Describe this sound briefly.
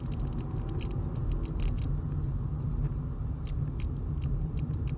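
Steady low road rumble and tyre noise inside a car at highway speed, picked up by a dashcam.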